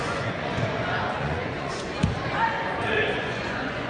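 Barefoot karate kata on a wooden gym floor: dull thuds of feet landing and shifting stance, with one sharp thump a little past halfway, over a murmur of voices echoing in a large hall.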